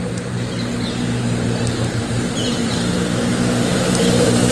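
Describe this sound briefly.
Distant engine drone, a steady low hum under a wash of noise that swells gradually louder, like a vehicle or aircraft approaching.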